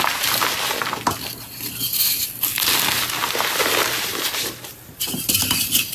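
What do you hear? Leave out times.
Pressed gym chalk being crushed and crumbled by hand.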